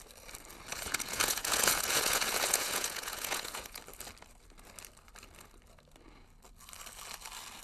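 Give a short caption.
Foil Funyuns snack bag crinkling as it is tipped and shaken into the mouth, mixed with crunching of the snack being eaten.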